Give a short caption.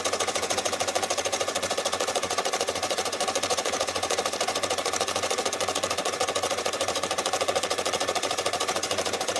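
Brother SE600 embroidery machine stitching steadily, its needle running fast while the embroidery arm moves the hoop.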